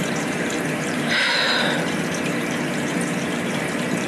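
A single audible breath about a second in, from someone fighting back tears, over a faint steady room hum.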